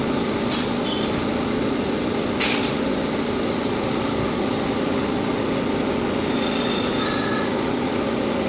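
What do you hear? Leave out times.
Steady mechanical background rumble and hiss, with a few light metallic clicks from a long tool working the bolts of a motorcycle engine's water pump.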